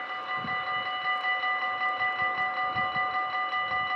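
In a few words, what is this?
crossing bell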